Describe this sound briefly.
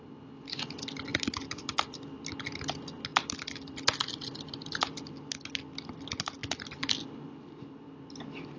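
Fast typing on a computer keyboard.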